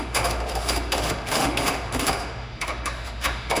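A bathroom door handle being worked back and forth, its latch mechanism rattling and clicking irregularly many times; the handle does nothing and does not free the latch. A steady exhaust-fan hum runs underneath.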